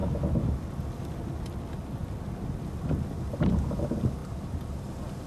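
Thunderstorm sound: a steady low rumble of rain and wind, with two louder low surges, one at the start and one a little past halfway.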